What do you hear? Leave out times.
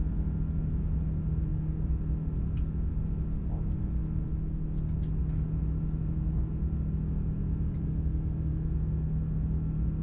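Airbus A350 cabin noise during the climb after takeoff: the steady drone of the Rolls-Royce Trent XWB engines and rushing air, heard inside the cabin.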